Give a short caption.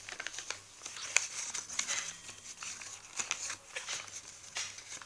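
A sheet of paper being creased and folded by hand, rustling and crinkling in irregular soft crackles.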